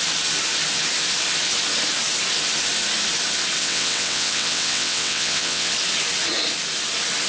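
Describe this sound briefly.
Shower running: a steady hiss of spraying water.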